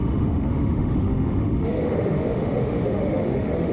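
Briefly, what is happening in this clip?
CNC mill-turn machine cutting a metal part.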